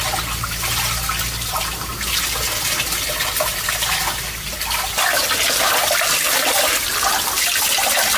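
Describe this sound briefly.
Irregular sharp taps and knocks as hands work bread dough against the clay wall of a tandoor.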